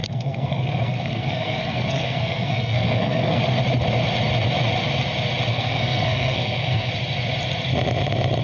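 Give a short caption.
Steady road and traffic noise heard from a moving bicycle, with cars around.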